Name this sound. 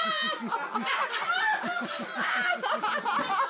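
audience laughter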